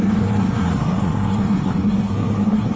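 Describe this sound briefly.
Twin Evinrude Ocean Pro FICHT V6 two-stroke outboard motors running at idle with a steady hum.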